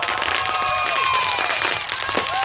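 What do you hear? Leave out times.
Fireworks going off in a dense run of rapid crackles and pops.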